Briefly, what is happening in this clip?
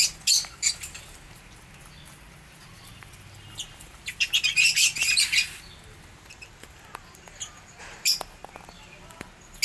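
Kittens mewing.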